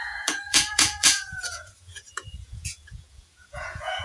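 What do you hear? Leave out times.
Light hammer tapping nails into thin wooden slats of a cage frame.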